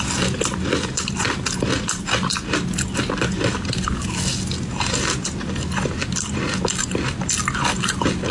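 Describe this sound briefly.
Close-up crunching and chewing of ice dusted with matcha powder: dense, irregular crisp crunches as the ice is bitten and broken between the teeth, over a low steady hum.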